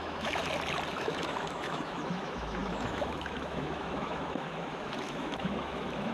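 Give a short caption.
River water flowing steadily.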